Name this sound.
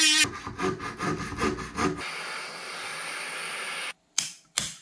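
rotary tool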